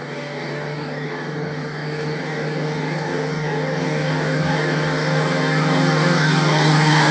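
Powered parachute's engine and propeller running at a steady pitch as the craft flies in low toward the listener, growing steadily louder throughout.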